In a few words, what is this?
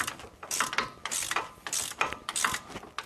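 ratchet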